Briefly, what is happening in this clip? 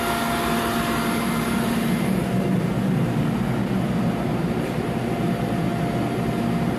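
1998 Charmilles Robofil 290 wire EDM machine running: a steady mechanical hum and whir with a thin steady whine.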